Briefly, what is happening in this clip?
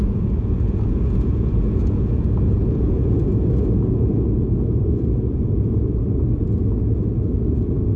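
Steady low rumble inside the cabin of a Boeing 717-200 airliner.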